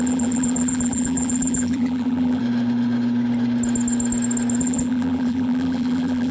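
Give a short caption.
Round column mill-drill running with a steady motor hum while a twist drill is fed into the workpiece by the quill wheel.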